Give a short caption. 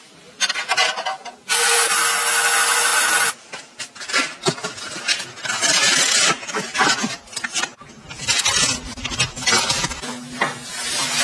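A run of close-up handling sounds from household items: rubbing, scraping and soft knocks.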